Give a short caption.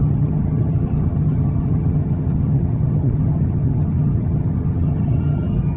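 Airliner cabin noise during descent, heard from a window seat: a steady low rumble of jet engines and airflow over the fuselage.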